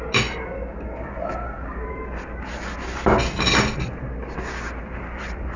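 Tableware clinking on a kitchen counter: a sharp knock about half a second in, then the loudest knock about three seconds in, followed by a brief clatter.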